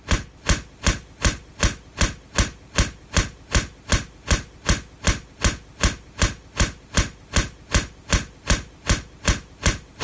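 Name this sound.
clock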